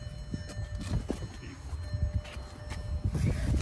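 A few scattered light knocks and shuffling, with a low rumble, as a man climbs into a car's driver seat.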